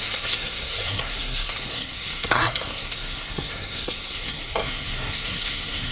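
Chopped onions sizzling in hot oil in a non-stick frying pan, a steady hiss with scattered pops. Near the end a wooden spatula starts stirring them.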